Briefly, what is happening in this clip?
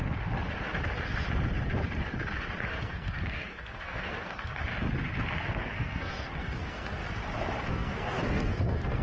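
Wind buffeting the microphone of a mountain bike riding down a dirt flow trail, swelling and easing with speed. Tyre rumble and scattered knocks and rattles from the bike run beneath it.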